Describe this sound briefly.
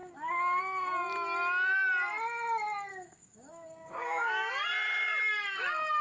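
Two cats squaring off in a fight, yowling at each other in long, drawn-out caterwauls. The calls waver up and down in pitch and follow one another with only short breaks.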